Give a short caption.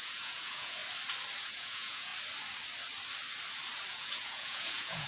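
An insect calling in regular pulses.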